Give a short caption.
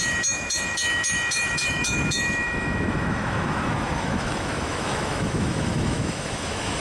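A Safetran mechanical crossing bell rings with rapid, evenly repeated strikes over the rumble and wheel clatter of loaded freight flatcars rolling past.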